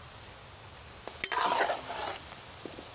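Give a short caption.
Gram-flour fritters (phuluri) sizzling in oil in an aluminium wok.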